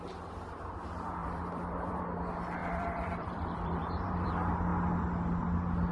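Diesel engine of an Irish Rail Class 22000 railcar running with a steady hum, growing gradually louder.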